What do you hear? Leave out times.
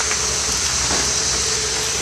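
Outdoor summer ambience.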